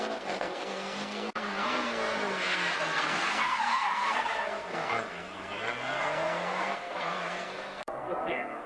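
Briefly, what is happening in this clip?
Lancia Delta Group A rally car's turbocharged four-cylinder engine revving hard at full load, its pitch climbing and dropping again and again through gear changes and lifts, over tyre and road noise.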